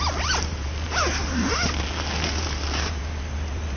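Tent door zipper being pulled in two drawn-out strokes, its rasp rising and falling in pitch with the speed of the pull.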